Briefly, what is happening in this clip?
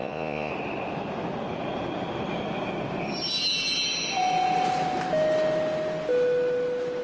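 Subway train pulling in and stopping.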